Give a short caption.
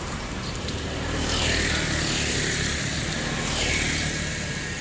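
Street traffic: a steady wash of passing motorbikes and cars.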